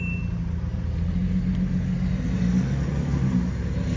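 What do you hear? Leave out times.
Nissan 370Z Nismo's 3.7-litre V6 idling through its exhaust, which is fitted with an exhaust valve: a deep, steady note whose revs sag and rise gently a few times.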